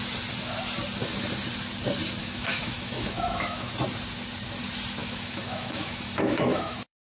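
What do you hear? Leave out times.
Food sizzling steadily in a frying pan as it is stirred, with a few sharp clicks from the spoon.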